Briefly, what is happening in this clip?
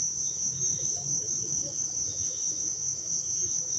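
Crickets trilling in a steady, continuous high-pitched chorus.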